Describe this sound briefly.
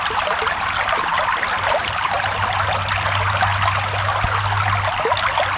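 Shallow creek babbling steadily over rocks and riffles.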